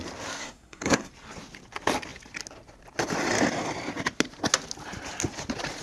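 Box cutter slicing the packing tape on a cardboard shipping box. A couple of sharp clicks in the first second or so, then from about three seconds in a dense scraping rasp of the blade and cardboard.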